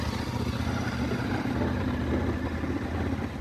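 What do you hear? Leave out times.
Motorcycle engine running on the move.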